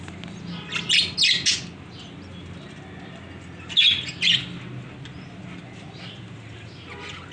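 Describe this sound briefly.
Domestic pigeons flapping their wings in short flurries, several times over, with quieter gaps between.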